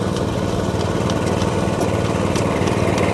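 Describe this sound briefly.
Rice transplanter's small engine running steadily, growing gradually louder as the machine comes closer across the flooded paddy.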